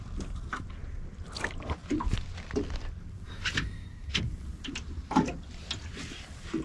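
Small boat drifting at sea: a steady low wind rumble on the microphone, with scattered small knocks, clicks and water slaps against the hull and fishing gear.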